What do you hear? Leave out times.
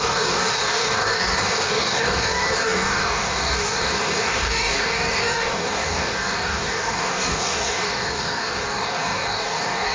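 Bulleid Battle of Britain class steam locomotive 34053 pulling away with steam hissing.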